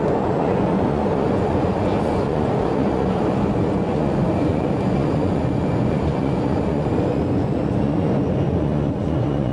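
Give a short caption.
Steady cabin noise of an airliner's engines running on the ground before takeoff.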